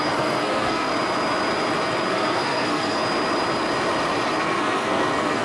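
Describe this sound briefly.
Helicopter in flight heard from inside the cabin: a loud, steady rush of engine and rotor noise with a few faint, steady whining tones over it.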